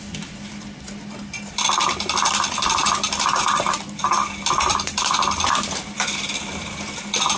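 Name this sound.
cat toy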